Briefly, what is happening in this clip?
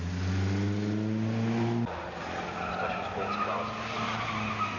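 Engine of a supercharged 1931 vintage racing car accelerating hard, its note rising steadily.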